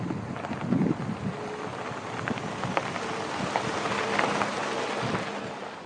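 Jeep driving on a gravel road, its tyres crunching and popping over loose stones under a low engine hum, with wind noise on the microphone. The sound fades out near the end.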